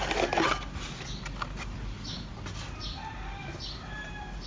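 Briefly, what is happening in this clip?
Cardboard parcel being handled and torn open: crinkling, tearing and clicking.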